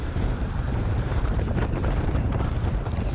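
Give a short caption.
Steady, loud wind rushing over the microphone of a bike-mounted camera on a road bike racing at about 20 to 28 mph.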